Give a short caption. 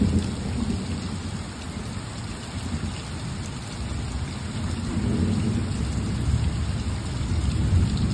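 Steady rain with rolling thunder rumbling low throughout, swelling and fading.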